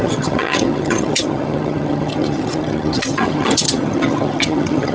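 Stiff plastic pneumatic air hose being handled and fitted to push-in connectors on cabinet valves: a scatter of sharp clicks and small rattles, a few in the first second or so and a quick run of them about three to four seconds in. A faint steady hum runs underneath.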